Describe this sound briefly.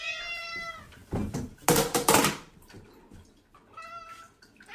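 Domestic cats meowing: three separate meows, the last one falling in pitch, with a short loud burst of noise between them.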